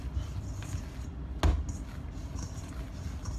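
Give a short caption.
Hands kneading soft bread dough in a stainless-steel bowl: quiet rubbing and pressing.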